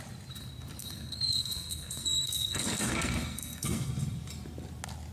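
A few soft knocks and clunks from a stand-mounted concrete core drill rig being handled, with a thin high squeal running through the first half.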